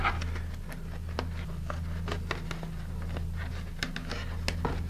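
Masking tape being peeled off a model rocket's painted body: a short loud rasp as a strip pulls away at the start, then scattered small crackles and clicks as the tape is worked loose, over a steady low hum.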